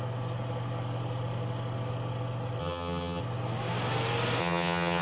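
Twin cooling fans of an ASUS Radeon HD 7850 graphics card running with a steady low hum and air noise. About three and a half seconds in they speed up: a whine rises in pitch and levels off as the air noise grows louder.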